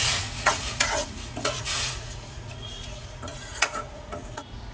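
A steel spoon stirring ghee-roasted vermicelli in a cup of just-added water in a stainless steel kadhai, with a series of wet swishes and scrapes against the pan. They come thickest in the first two seconds, with one more about four seconds in. A light sizzle runs underneath as the water heats toward the boil.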